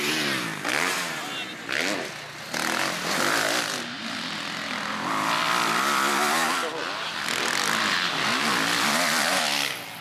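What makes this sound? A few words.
dirt bike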